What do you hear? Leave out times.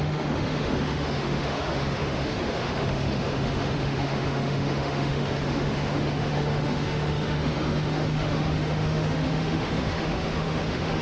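Motorcycle engine running at a steady cruise under heavy wind and road noise.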